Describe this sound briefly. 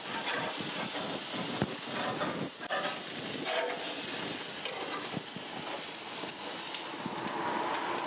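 Butterflied lamb leg sizzling on the hot grate of a gas grill as it is turned over with metal tongs and a spatula, with a few sharp clicks of the tools against the grate.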